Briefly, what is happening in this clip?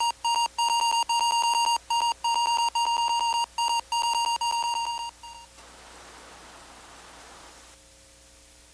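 A steady, high-pitched test tone of the kind recorded at the head of a videotape for level line-up, cut by many brief dropouts.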